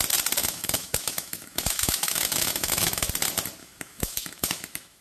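Firework fountain spraying sparks: a dense, rapid run of crackling pops over a hiss, thinning to a few scattered pops about three and a half seconds in and dying out near the end.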